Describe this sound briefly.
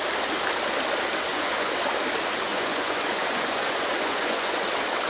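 Steady rush of running water, like a flowing stream: an even, unbroken wash that does not change.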